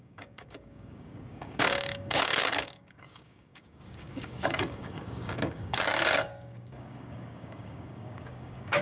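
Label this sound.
impact wrench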